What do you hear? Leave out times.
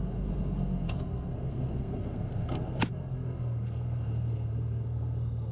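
Bass boat's outboard motor running steadily under way.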